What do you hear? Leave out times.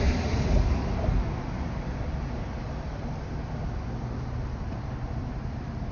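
A motor vehicle passing.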